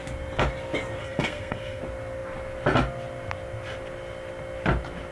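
Hands kneading pizza dough in a bowl: soft thuds about every two seconds as the dough is pressed and pushed against the bowl, the strongest about two and a half seconds in, with smaller clicks between.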